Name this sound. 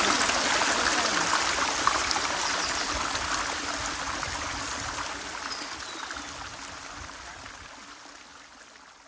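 stream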